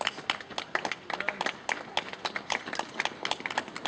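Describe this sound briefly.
Scattered hand clapping from several spectators: dense, irregular claps as runners come in.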